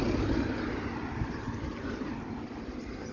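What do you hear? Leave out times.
A car driving along the street.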